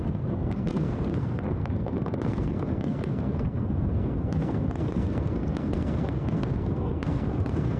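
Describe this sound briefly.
Large aerial fireworks display going off in a dense, continuous barrage of sharp crackles and bangs over a low rumble of booms.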